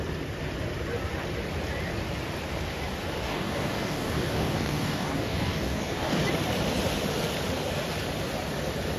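Ocean surf washing against shoreline rocks: a steady rushing that swells as a wave breaks about six and a half seconds in.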